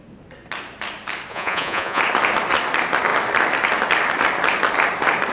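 Audience applauding: scattered claps start about half a second in and swell into steady applause.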